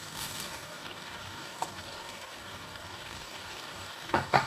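Chopped cabbage dropping into a pan of stir-frying vegetables and chicken, then a steady faint sizzle as they cook, with two short knocks near the end.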